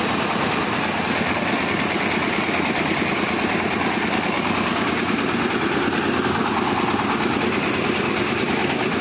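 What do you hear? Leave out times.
Mobile rice mill running steadily: its engine drives the rice huller and polisher at a constant speed while grain is milled.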